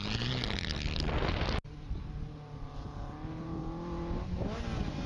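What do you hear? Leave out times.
Rally cars running flat out on a gravel sprint course: engines revving hard, the pitch climbing and dropping again and again through gear changes, with gravel noise under them.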